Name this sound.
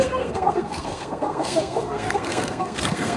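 rooster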